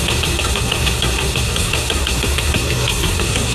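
Cotton Patch gosling peeping: a rapid, steady series of short high squeaks, about six a second, that stops near the end.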